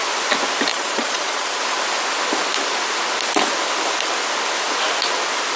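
Steady faint hiss with a scattered series of small sharp clicks and taps, the loudest about three and a half seconds in.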